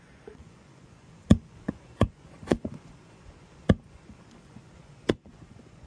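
A blade chopping: about seven sharp strikes at irregular spacing, beginning nearly one and a half seconds in.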